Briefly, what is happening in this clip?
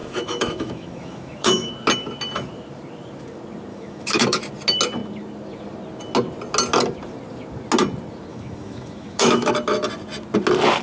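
Screwdriver and hand tools prying and scraping on the rear drum-brake hardware, working the metal shoe bars out of their holes: irregular metallic clinks, clicks and scrapes, a few ringing briefly.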